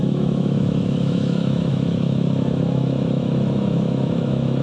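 Motorcycle engine running at a steady pace while riding, over a steady rush of wind and road noise.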